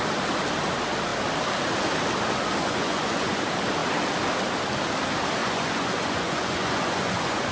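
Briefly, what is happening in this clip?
Canal water rushing over a low weir: a steady, even rush of white water that begins abruptly and holds at one level throughout.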